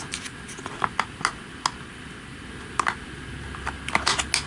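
Plastic clicks as the battery compartment cover of a solar garden lamp is fitted and pressed shut: a scattering of single clicks, the two loudest coming close together near the end.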